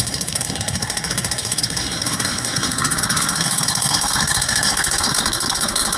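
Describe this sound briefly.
Two-stroke motorized-bicycle engine with an expansion chamber exhaust, running as the bike rides toward the listener.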